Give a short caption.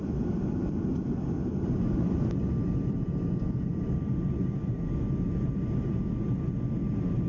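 Jet airliner cabin noise from a window seat beside a turbofan engine in flight: a steady, dense rumble and rush.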